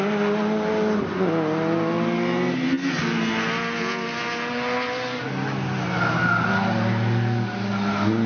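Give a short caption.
Small race cars' engines revving up and falling back again and again through gear changes as they are driven hard around a track.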